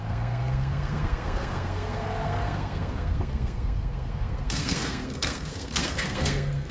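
A low steady engine hum. From about five seconds in, irregular clattering knocks and rattles of a metal mesh transport crate as a lion moves around inside it.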